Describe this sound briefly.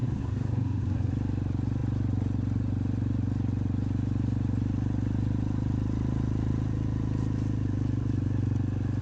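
Jinling 250cc ATV's single-cylinder four-stroke engine running under way on a dirt track.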